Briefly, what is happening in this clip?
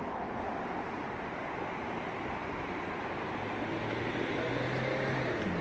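Steady traffic and vehicle engine noise, an even rumble with no distinct events.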